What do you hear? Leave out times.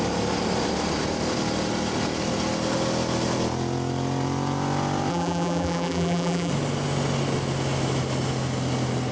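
Motorcycle engine at full lap pace: the pitch climbs under acceleration, steps down at gear changes and falls when slowing for corners, several times over, with steady wind noise rushing over the microphone.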